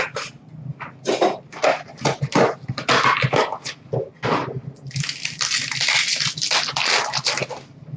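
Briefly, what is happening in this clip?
Hockey card pack wrappers crackling and crinkling as packs are torn open and handled.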